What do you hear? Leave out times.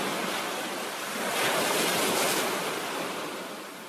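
Ocean surf.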